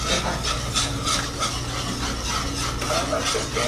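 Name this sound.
whisk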